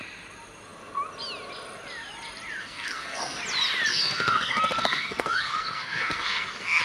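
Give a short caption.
A flock of African grey parrots calling: many short whistles and squawks that glide up and down in pitch.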